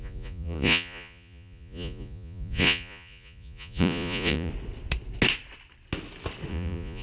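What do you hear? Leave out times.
Gunshots on a pistol range: about a dozen sharp single reports at uneven intervals, some in quick pairs, each with a brief echo.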